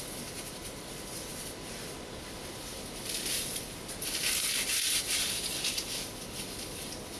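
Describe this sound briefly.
Dry forest moss being rubbed and crumbled between the hands, a faint crackling rustle that comes in several spells.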